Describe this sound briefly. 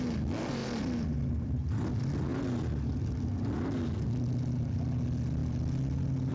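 Drag-racing Chevrolets' engines revving at the starting line.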